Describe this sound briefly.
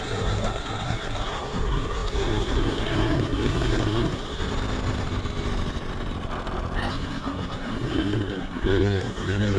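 Talaria Sting R MX4 electric dirt bike motor whining while riding, its pitch rising and falling again and again with the throttle, over a steady low rumble.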